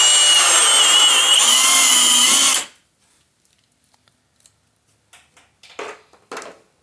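Cordless drill with a step bit running at speed while drilling a hole, its high whine wavering in pitch, then stopping abruptly about three seconds in. Faint clicks and knocks of handling follow.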